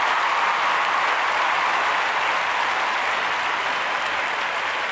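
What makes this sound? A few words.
applause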